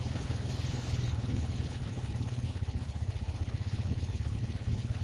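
Farm quad bike's engine running steadily at an even low pitch, with no change in revs.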